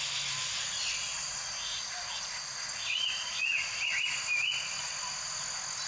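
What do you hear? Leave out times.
A songbird singing three short bouts of quick, high, chirpy notes over a steady high-pitched drone of insects.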